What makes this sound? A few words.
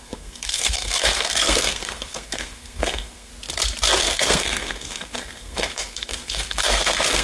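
card pack wrapper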